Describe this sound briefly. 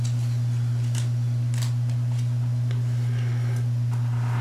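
A steady low electrical hum, with faint clicks and soft rustles of trading cards being handled and set down by gloved hands.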